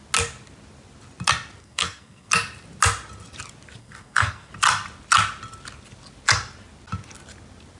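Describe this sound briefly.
Hands squishing and kneading foamy slime, a dense run of wet crackling squelches.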